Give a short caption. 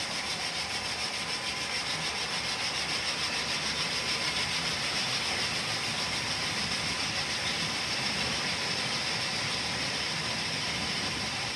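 Yellow rail work vehicle running along the track with a flat wagon: steady engine noise and wheels rolling on the rails, heard from the cab, with a faint steady whine.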